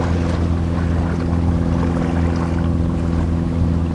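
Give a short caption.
Boat engine running at a steady, unchanging pitch over a haze of water and wind noise, with a few faint knocks.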